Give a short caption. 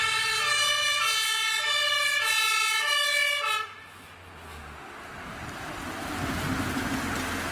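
Fire engine's two-tone siren, alternating steadily between a high and a low tone, under the truck's engine.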